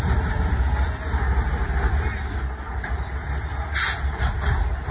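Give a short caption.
Tandem-axle dump truck's diesel engine running as the truck drives slowly over a rough, rutted dirt track.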